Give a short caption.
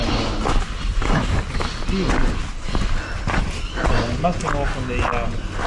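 Indistinct conversation among several men walking together, with footsteps on a dirt track.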